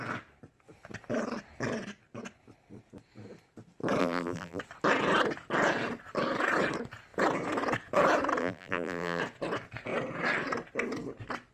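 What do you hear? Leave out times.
Lhasa Apso growling right at the microphone.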